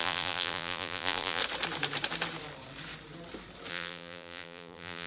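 Crinkly plastic packaging rattling and crackling as frying powder is shaken out of the bag for about three seconds. It is followed by a softer rustle of a plastic-gloved hand tossing chives in the powder.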